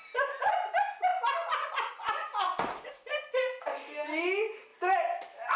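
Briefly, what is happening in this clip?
Two women laughing hard, with high-pitched shrieks and squeals breaking through the laughter.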